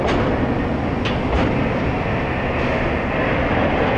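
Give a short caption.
Freight train of Taki oil tank wagons rolling past close by.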